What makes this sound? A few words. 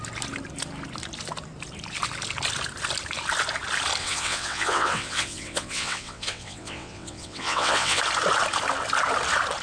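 water splashing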